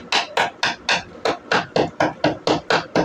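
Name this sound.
hand tool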